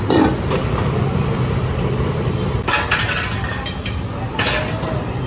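Metal cookware clanking three times, sharp knocks of pans and utensils on a steel counter, over a steady low hum of street noise.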